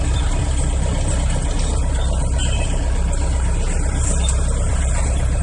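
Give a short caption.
Truck engine running steadily as the truck creeps along in slow traffic, heard from inside the cab.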